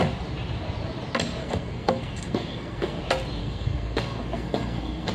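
About half a dozen sharp knocks and clicks at irregular intervals, the strikes of a blade on bamboo as its side branches are cleaned off.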